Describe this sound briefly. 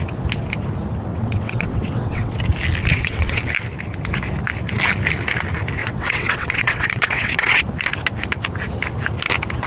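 Black corrugated plastic split-loom tubing and heavy power cable being handled and worked together by hand: a continuous run of irregular scrapes, crackles and clicks.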